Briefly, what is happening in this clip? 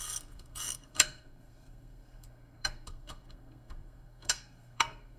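Half-inch drive ratchet with a 5/8 socket turning the propeller nut on a Mercury 7.5 hp outboard's prop shaft.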